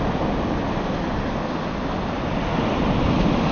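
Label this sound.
rushing water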